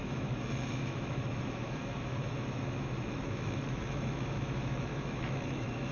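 TIG welding arc running steadily, a constant buzzing hiss with no breaks.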